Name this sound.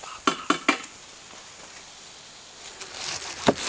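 cookware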